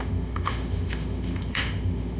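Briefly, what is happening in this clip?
Handling noises from a plastic jar of powder paint being shaken and opened: light rattles and clicks.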